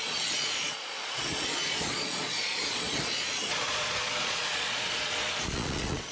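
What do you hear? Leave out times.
Electric angle grinder with an abrasive disc running against a steel machete blade, a continuous grinding hiss with a high motor whine.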